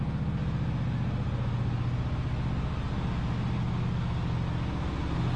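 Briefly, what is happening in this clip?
An engine running steadily with a low hum. About five short, high chirps are scattered through it.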